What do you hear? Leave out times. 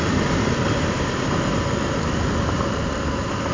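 Motorcycle engine running at low speed on a gravel road, with a steady rush of tyre and wind noise.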